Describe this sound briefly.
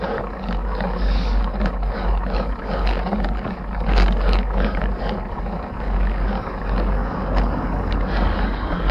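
Bicycle riding noise: a steady wind rumble on the microphone over road noise.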